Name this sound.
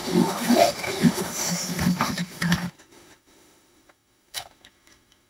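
pencil sharpener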